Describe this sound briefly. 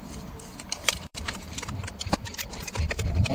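Scattered light clicks and knocks of hands working on a distributor cap and its spark plug leads as the cap is tightened down.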